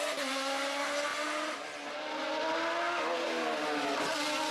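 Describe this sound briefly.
Open-cockpit sports prototype race car's engine revving hard through a cone slalom, the revs climbing and dropping again and again as the driver brakes, shifts and accelerates between the chicanes.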